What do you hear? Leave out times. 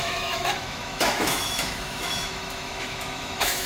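SYP4506 rice cake popping machine with titanium-coated moulds running its production cycle: a steady machine hum with frequent mechanical clicks and clacks.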